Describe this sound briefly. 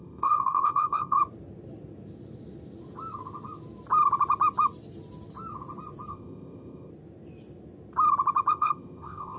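Zebra dove (perkutut) cooing.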